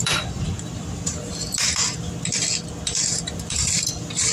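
Hand-twisted grinder grinding salt and pepper over the food: a series of short, irregular scratchy strokes.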